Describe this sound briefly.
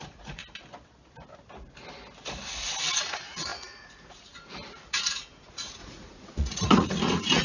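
Metal clinking and rattling as knitting-machine weights and the cast-on comb are taken off the work between the beds, in a few short spells of clatter.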